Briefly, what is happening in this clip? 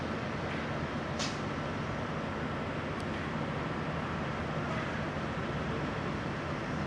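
Peterbilt semi truck's diesel engine running steadily as the rig rolls slowly by pulling a trailer.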